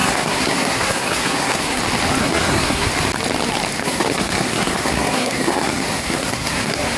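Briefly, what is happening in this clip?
Heavy rain falling together with the rush of whitewater rapids, a steady, even hiss.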